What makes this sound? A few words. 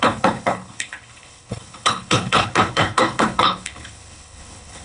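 gouge and mallet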